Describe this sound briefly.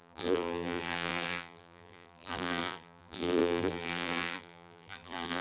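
Dry seed and grain particle bait being scooped from a plastic box and poured into a bin.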